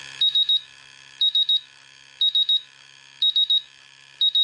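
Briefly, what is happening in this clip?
MultiRAE Pro gas detector sounding its high alarm as its probe meets gasoline vapors in a jar.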